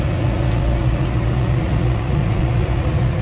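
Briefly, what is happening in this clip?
John Deere 6215R tractor's six-cylinder diesel engine running at a steady speed, an even drone with no changes in pitch.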